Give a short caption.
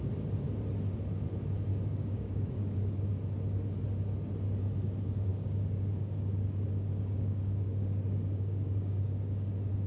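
ATR 72-500 turboprop cabin drone heard from a window seat beside the engine: the Pratt & Whitney PW127 turboprop and its six-blade propeller running steadily in the climb after takeoff. A deep, even propeller hum over a rumble.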